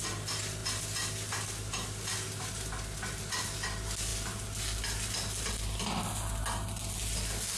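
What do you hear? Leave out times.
Chopped onions sizzling in a frying pan on a gas burner, with the repeated clicks and scrapes of a utensil stirring them, over a steady low hum.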